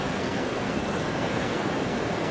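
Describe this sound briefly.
Loud, steady roar of rushing flash-flood water.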